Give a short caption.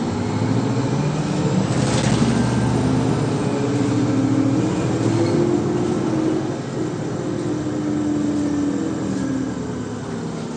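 Detroit Diesel Series 50 four-cylinder diesel of a 1996 New Flyer D40LF city bus, heard from inside the cabin. It pulls away from idle, climbing in pitch as the bus accelerates and falling away as it slows.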